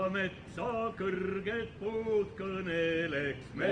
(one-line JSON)
{"title": "Lossi, Dorpat, Estland - Lossi, Tartu - Male choir singing traditional Estonian songs in the park", "date": "2013-07-04 17:07:00", "description": "Lossi, Tartu - Male choir singing traditional Estonian songs in the park. Performance during the International Folklore Festival Baltica.\n[Hi-MD-recorder Sony MZ-NH900 with external microphone Beyerdynamic MCE 82]", "latitude": "58.38", "longitude": "26.72", "altitude": "51", "timezone": "Europe/Tallinn"}